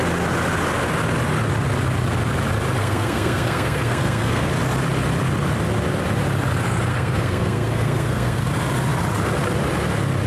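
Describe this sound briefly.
Steady riding noise from a Honda scooter moving slowly through city traffic: the engine and road noise are mixed with a dense, even rush, with no distinct events.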